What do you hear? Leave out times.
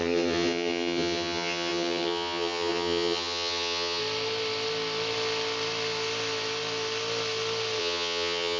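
Diesel pulling pickup's engine held at high revs under load, steady with a slight waver, over a faint steady high whine.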